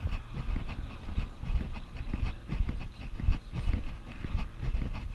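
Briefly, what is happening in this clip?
Wind buffeting an action camera's microphone as it is carried on foot: a continuous low rumble broken by rapid, irregular thumps and knocks.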